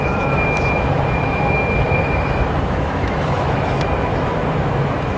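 Three BNSF diesel locomotives working upgrade, a steady low engine drone under a rushing haze of train noise. A thin, steady high squeal runs over it, breaking off briefly about halfway through.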